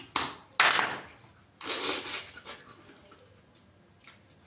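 Hands slapping alcohol-based aftershave onto the face and neck: three sharp slaps in the first two seconds, each with a short fading hiss, then quieter patting and rubbing.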